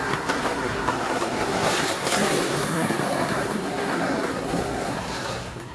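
Skateboard wheels rolling on concrete, a steady rumbling hiss that swells and then fades away near the end.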